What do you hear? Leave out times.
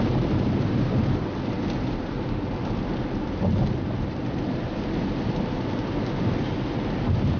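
Rain and wet-road tyre noise heard inside a Tesla Model X's cabin while driving: a steady rushing hiss over a heavy low rumble.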